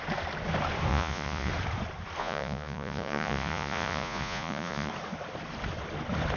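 Wind buffeting the microphone over the rush of choppy sea, with waves slapping and splashing against a sea kayak's bow and deck at irregular moments.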